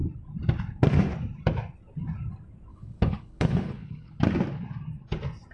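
Aerial fireworks shells bursting overhead: about eight sharp booms at uneven intervals, each trailing off in an echoing tail.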